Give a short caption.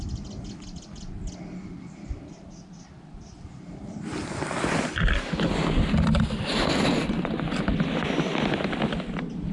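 Kayak paddling.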